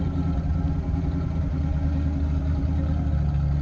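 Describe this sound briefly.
Jeep engine running steadily at crawling speed on a rock and dirt trail, with tyre and drivetrain rumble.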